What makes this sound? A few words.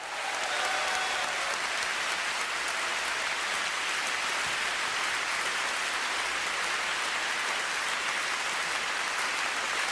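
audience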